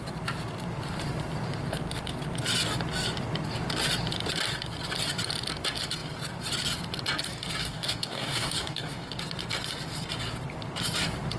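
Hands handling a wooden mousetrap car while loading it: the CD wheels are turned backwards to wind the string onto the axle, giving a busy run of small scrapes, rubs and clicks from wood, string and plastic.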